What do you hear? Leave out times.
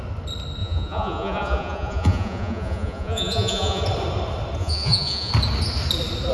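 Basketball bouncing on a hardwood gym floor.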